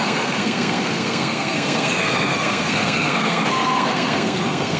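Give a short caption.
Non-woven sheet cutting machine running: a steady mechanical din as the fabric is fed off the roll, with faint wavering high tones over it.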